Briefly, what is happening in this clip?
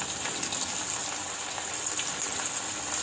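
Vegetable Manchurian balls deep-frying in hot oil in a kadhai: a steady sizzle with fine crackling as raw balls are dropped in one after another.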